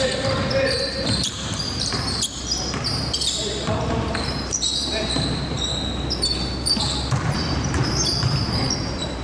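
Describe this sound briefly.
Basketball game sounds in a gym: a ball bouncing on the hardwood floor, sneakers squeaking in many short high chirps, and players' voices calling out.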